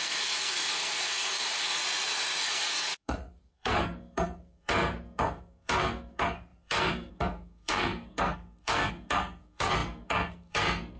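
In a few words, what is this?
hammer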